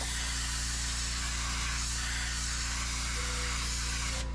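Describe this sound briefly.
Pressure washer lance spraying a high-pressure water jet onto concrete, a steady hiss over a low constant hum.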